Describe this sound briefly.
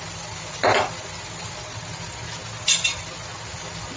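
Chicken pieces frying in oil and ghee in a metal pot on a gas burner.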